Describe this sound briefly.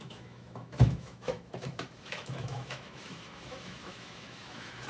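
Large cardboard monitor box being handled and set down on the floor.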